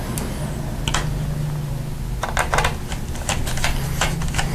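A tiny screw being set and driven into a laptop's Wi-Fi card with a fine-tip Phillips screwdriver: one sharp click about a second in, then a run of quick, irregular small clicks from about halfway through.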